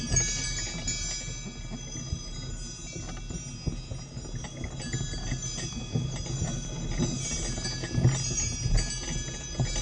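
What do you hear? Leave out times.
Sleigh bells jingling continuously as the Shetland pony pulls the sled through snow, over irregular low thuds.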